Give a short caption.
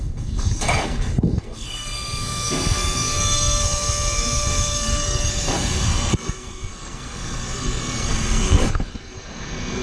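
Auto-shop machinery noise.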